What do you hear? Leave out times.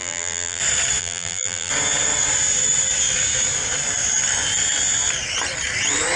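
JJRC H11WH quadcopter's motors and propellers whining steadily in a low hover under altitude hold, which keeps the drone from settling to land.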